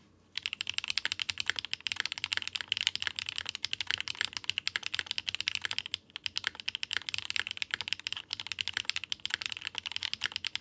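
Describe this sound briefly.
Fast, continuous typing on a Daring Run DR-70F mechanical keyboard with HMX Sunset Gleam linear switches, GMK Olive Noir keycaps and no foam.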